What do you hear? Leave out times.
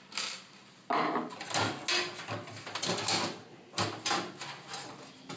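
Irregular clicking, rattling and knocking of plastic power connectors and cables being pulled from a motherboard inside a sheet-metal PC case.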